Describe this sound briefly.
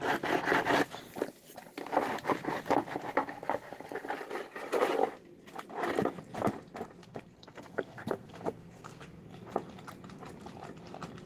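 Dog eating a meal of dark-meat chicken, green beans and white rice from a bowl.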